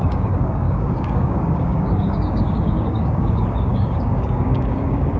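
Outdoor background noise: a steady low rumble with small birds chirping over it, busiest from about two to four seconds in.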